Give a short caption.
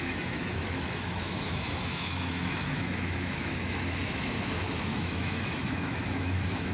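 Florida East Coast Railway freight train's double-stack container well cars rolling past on the rails, a steady low rumble of wheels.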